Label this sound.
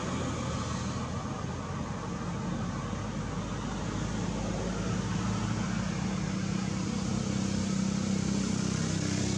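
traffic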